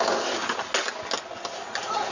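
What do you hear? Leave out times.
Skateboard wheels rolling on a concrete quarter pipe and flat ground, with several sharp clacks of the board and trucks striking the concrete and the ramp's edge.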